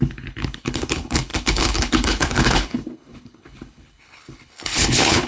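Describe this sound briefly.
A deck of large cards being shuffled by hand, the cards sliding and slapping against each other: a few short rustles.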